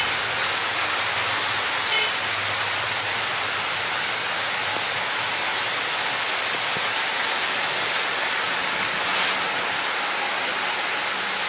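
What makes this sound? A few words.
rain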